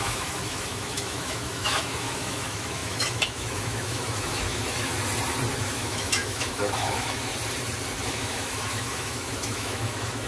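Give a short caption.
Chunks of lamb sizzling in hot oil in a cast-iron kazan while being stirred, with a metal skimmer knocking against the pot a few times.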